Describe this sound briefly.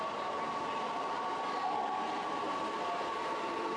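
Keikyu electric train running in the station.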